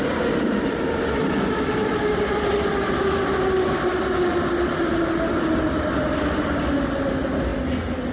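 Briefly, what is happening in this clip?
Metro train running through the tunnel, heard from inside the car: a steady rumble with the clatter of wheels over the rails.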